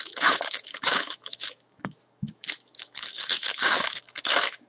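Plastic trading-card pack wrapper being torn open and crinkled in the hands, a string of uneven crackling rips and rustles.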